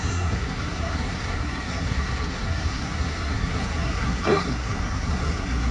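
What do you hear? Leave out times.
Heavy, slow city road traffic: a steady hum of engines with a low rumble from cars, buses and trucks.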